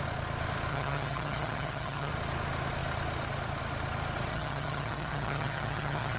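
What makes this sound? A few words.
tractor engine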